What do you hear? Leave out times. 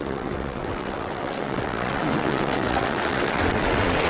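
Sea waves breaking and washing against a rocky shoreline, with wind buffeting the microphone.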